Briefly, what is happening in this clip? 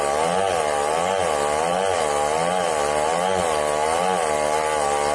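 Chainsaw cutting into the trunk of a large tree, the engine running hard under load with its pitch rising and falling over and over.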